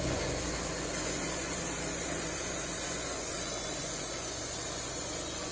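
An engine running steadily under a constant hiss, with no change in speed.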